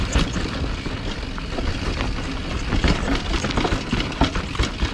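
Rushing noise, like wind over the microphone, with frequent knocks and rattles during a fast ride.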